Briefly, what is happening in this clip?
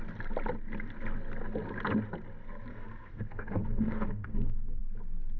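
Water rushing and splashing along the hull of a Nelo Vanquish sprint racing kayak moving at race pace, with the splash of the paddle blades on each stroke, heard close up from the stern deck.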